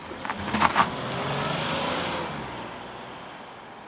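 Citroën C6 pulling away and driving off down the road. Its engine and tyre noise swell over the first two seconds and then fade as it moves away. A couple of sharp knocks come about a second in.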